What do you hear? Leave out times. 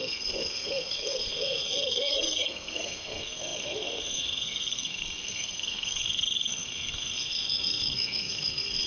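Night insects, crickets or bush crickets, chirping in steady repeating high trains.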